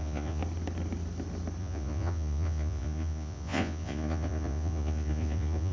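A Maine Coon kitten at play: many light, scattered taps and clicks, with one sharper click about four seconds in, over a steady low hum.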